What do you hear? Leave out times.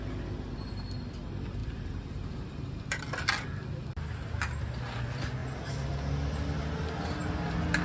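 Dough sticks frying in a wok of hot oil under a steady low engine-like rumble.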